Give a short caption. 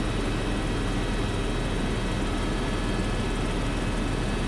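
Helicopter in flight: a steady, unbroken drone of engine and rotors, with a few faint steady whining tones over it.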